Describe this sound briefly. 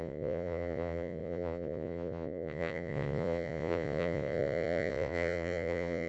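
Race car engine, heard from a camera mounted on the car's front, revving up and down repeatedly as the car is driven and turned on a loose dirt track, over a steady hiss of wind and tyres.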